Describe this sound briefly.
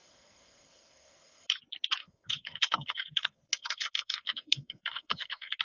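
Typing on a computer keyboard.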